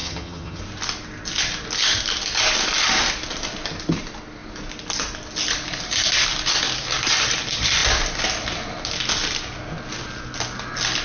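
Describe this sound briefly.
Trading-card packs in shiny foil wrappers being handled and opened, with the cards inside shuffled: irregular crinkling and rustling broken by many sharp clicks and snaps.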